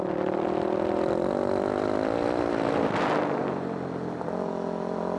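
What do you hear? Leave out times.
A vehicle's engine running on the move, its revs climbing and dropping back several times as the vehicle speeds up and slows.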